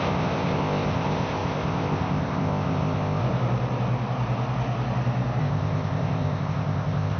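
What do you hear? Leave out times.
John Deere 1188 combine harvester running while cutting wheat: engine and threshing machinery give a loud, steady low hum with a constant whine above it.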